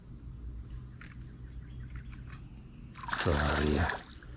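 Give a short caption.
Insects keep up a steady, high-pitched trill over a low outdoor rumble.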